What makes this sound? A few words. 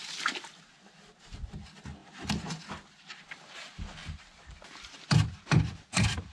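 car engine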